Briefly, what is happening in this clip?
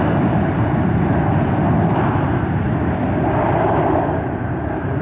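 Boeing 737 jet at takeoff power on its takeoff roll.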